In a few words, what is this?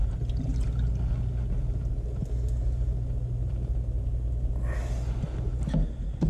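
tap water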